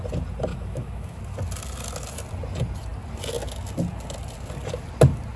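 A carbon arrow being worked loose and pulled out of a car door, scraping and clicking against the door, with one sharp knock about five seconds in.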